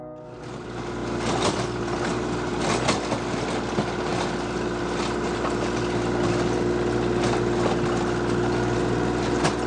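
Kioti compact tractor's diesel engine running steadily under load while its PTO drives a Terra-Force three-point rotary tiller churning the soil, with a few sharp knocks.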